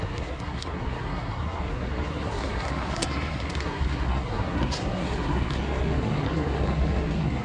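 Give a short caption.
Steady low rumble of road traffic, with scattered sharp little clicks from a cat eating dry kibble out of a steel dish.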